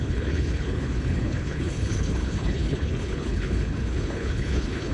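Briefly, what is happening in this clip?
Hopper cars of a long freight train rolling past: a steady rumble of steel wheels on rail.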